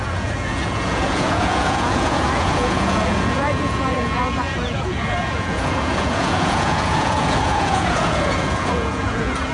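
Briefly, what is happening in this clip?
Fairground loop swing ride running.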